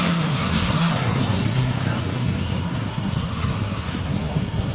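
Steady low rumble of a motor vehicle engine running, with no clear breaks or impacts.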